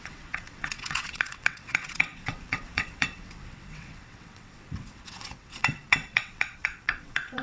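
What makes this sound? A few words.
knife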